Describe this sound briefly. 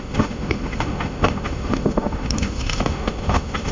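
Close-up chewing of food from a bowl of noodles, chicken and snow fungus: a mouth working a full mouthful.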